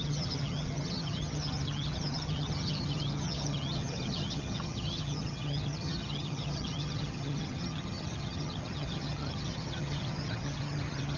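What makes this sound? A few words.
jet engine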